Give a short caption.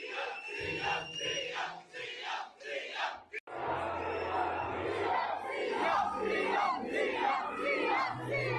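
A large crowd of people shouting and cheering together.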